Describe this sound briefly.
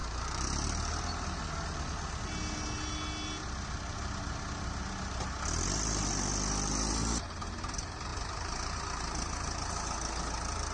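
Mahindra 555 DI tractor's diesel engine running steadily and loudly under load as it pulls a fully loaded trolley over gravel.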